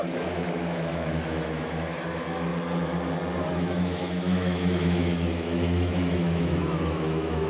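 Speedway bikes' 500 cc single-cylinder methanol engines running flat out as the pack races round the track, a dense steady drone that grows a little brighter as the riders pass close by about three and a half seconds in. A loud horn-like blast cuts off just after the start.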